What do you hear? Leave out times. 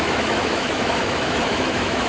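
Steady rushing noise with a low hum underneath in a Boeing 737 flight deck, unchanging throughout.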